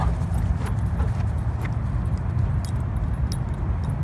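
A black goldendoodle playing close by on grass: faint jingling and scattered light ticks over a steady low rumble.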